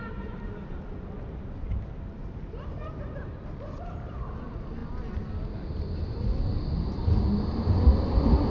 Marktplatz, Halle (Saale), Deutschland - walking
walking around on Marktplatz, Halle, Sunday evening in October. Trams and people.
(Sony PCM D50, Primo EM172)